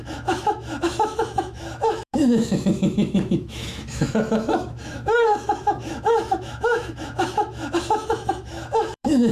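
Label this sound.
laughter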